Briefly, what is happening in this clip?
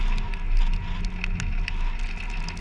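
An off-road vehicle drives along a rough dirt trail, heard from a camera mounted outside on its hood. Wind buffeting and a low engine drone run underneath dense crackling from the bumpy ride.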